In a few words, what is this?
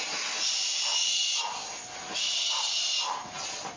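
cockatoo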